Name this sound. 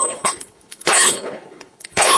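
pistol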